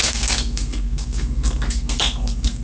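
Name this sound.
plastic bag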